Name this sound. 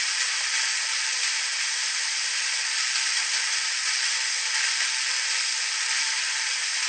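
hiss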